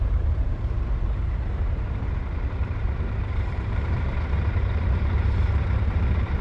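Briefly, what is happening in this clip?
Vintage International tractor engine running steadily under load as it pulls a mounted plough through stubble.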